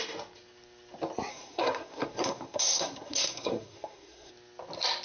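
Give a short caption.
Hand socket ratchet clicking in quick runs with brief pauses as it is worked back and forth on the mounting bolts of a motorcycle gas tank's fuel sending unit plate.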